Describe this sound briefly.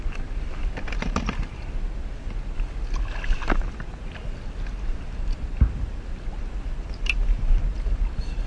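Water splashing and sloshing as a hooked sea bass thrashes at the surface beside a kayak, with a few knocks on the hull and a steady low wind rumble on the microphone.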